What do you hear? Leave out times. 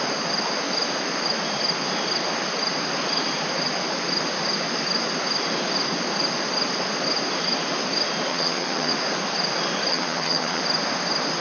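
Insects chirping in a steady chorus: a high, evenly pulsing trill with a fainter chirp repeating below it over a light hiss.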